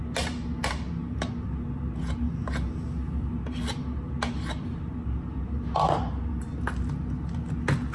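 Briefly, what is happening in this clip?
Hands mixing sticky sourdough starter in a stainless steel bowl: irregular clicks and scrapes of fingers and a plastic bowl against the metal.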